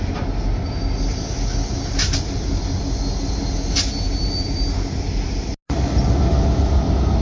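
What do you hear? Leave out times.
R.J. Corman diesel freight train passing close by: a steady low engine rumble and steel wheels rolling over the rails, with scattered clicks and a few brief faint high wheel squeals.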